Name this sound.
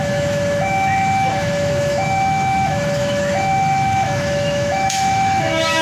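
train horn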